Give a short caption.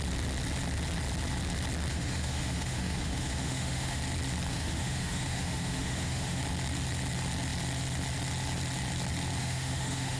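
Chevrolet ZZ4 350 small-block V8 on 180-degree headers running loud and steady at speed. The 180-degree headers give it an even, unusual note that doesn't sound like a typical V8.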